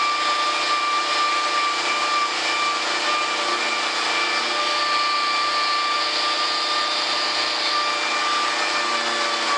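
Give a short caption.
An electric shop machine's motor running steadily, a steady whine over a rushing noise.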